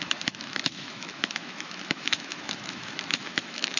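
Campfire crackling, with many sharp, irregular pops over a steady hiss.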